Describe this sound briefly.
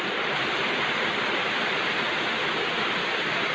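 Heavy rain falling, a steady even hiss that does not let up.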